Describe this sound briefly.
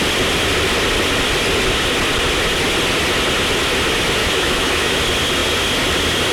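Racing go-kart's small engine running at speed with wind rush, picked up by the onboard camera so loud that it is overloaded. It comes through as a harsh, distorted, steady hiss-like drone with no clear changes.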